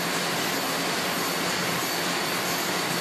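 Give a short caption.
Automatic pocket envelope making machine running at a steady pace: a constant loud whir and hiss with a low hum and a faint high whine.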